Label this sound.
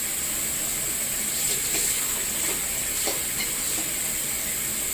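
water faucet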